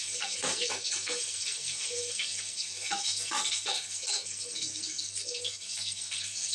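Stuffed bitter gourds sizzling steadily in a little hot oil in a kadhai, with sharp clicks and scrapes of a steel spoon on a steel plate as the leftover spiced onion stuffing is spooned over them.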